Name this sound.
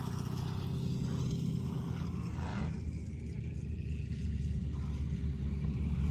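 vehicle engine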